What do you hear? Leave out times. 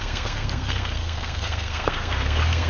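Land Rover Freelander 2 driving through wet mud: a steady low engine drone under the noise of the tyres squelching and splashing through mud and puddles, with wind buffeting a microphone mounted outside by the wheel and a few knocks along the way.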